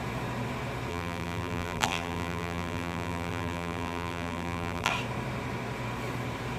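Steady hum of a kitchen exhaust fan, switched on against smoke from the frying, with two sharp clicks of a spoon against the frying pan, about two seconds in and again about five seconds in.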